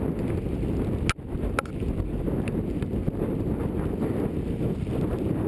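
Strong mountain wind buffeting the camera's microphone in a steady low rush, with a sharp click about a second in and a fainter one just after.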